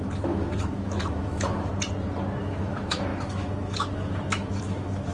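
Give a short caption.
A person chewing a mouthful of fish curry and rice close to the microphone.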